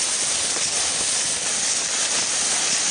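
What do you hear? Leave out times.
Thick dry fallen leaves rustling and crunching in a steady rushing hiss as a whitetail buck's carcass is dragged over them and boots tramp through them.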